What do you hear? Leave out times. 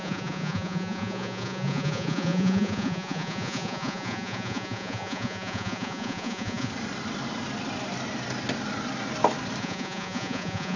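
BMW 520d's four-cylinder turbodiesel running steadily, heard from inside the cabin.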